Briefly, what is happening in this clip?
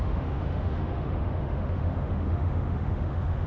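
Small waves breaking and washing up a sandy beach in a steady rush of surf, with wind rumbling on the microphone.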